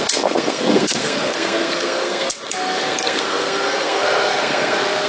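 Wooden stickers knocking together as they are handled and sorted, several sharp clacks over the first few seconds. After them a faint steady mechanical hum is left.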